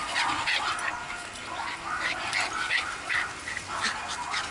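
Small dogs at play giving short, sharp yips and barks, about half a dozen scattered through.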